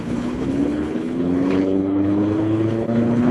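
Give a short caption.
Subaru Impreza's FB20 flat-four engine pulling under acceleration, heard from inside the cabin over road and wind noise.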